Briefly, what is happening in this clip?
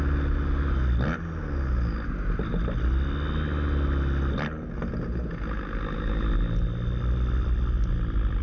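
Abarth Punto Supersport's 1.4-litre turbocharged four-cylinder engine through a Supersprint racing exhaust, pulling hard through the gears.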